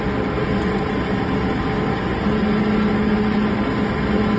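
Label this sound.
machine hum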